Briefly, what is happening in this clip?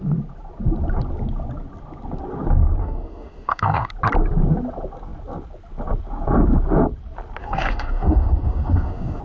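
Seawater rushing and splashing over a surfboard-mounted action camera, with heavy low buffeting.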